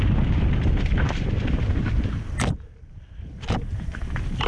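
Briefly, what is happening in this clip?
Wind buffeting the helmet-camera microphone on a fast mountain-bike descent over a dirt singletrack, with sharp clacks and rattles from the bike jolting over bumps.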